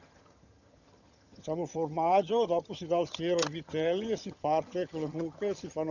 Valdidentro SO, Italia - shepherd presentation
Bormio, Province of Sondrio, Italy